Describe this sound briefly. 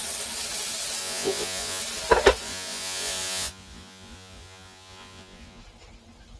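Wooden spoon stirring and scraping ground beef in a frying pan, with scattered light clicks.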